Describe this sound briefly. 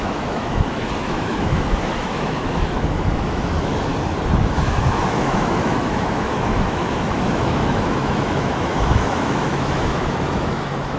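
Sea surf breaking and washing over a rocky shore, with wind buffeting the microphone.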